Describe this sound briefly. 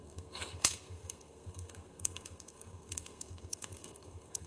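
Wood fire crackling in a metal fire pit: irregular sharp pops and snaps from the burning logs.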